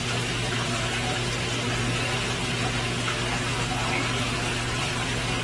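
Steady running water in a fish pond, over a steady low hum.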